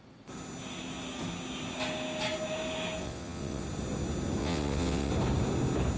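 Iyotetsu city tram at the platform: a steady electrical hum with a rumble that swells about four and a half seconds in and eases near the end. A short steady tone sounds about one and a half seconds in.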